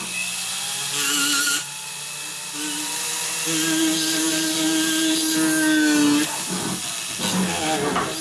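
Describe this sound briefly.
Jeweler's rotary handpiece spinning a ball burr against a gold casting, grinding out the rough edges of a porosity hole.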